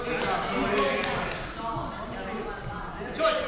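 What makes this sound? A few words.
buzzer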